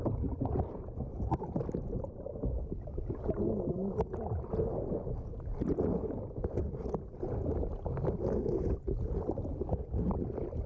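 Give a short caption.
River water rushing and splashing around a kayak in rough water, with irregular splashes throughout and wind buffeting the microphone.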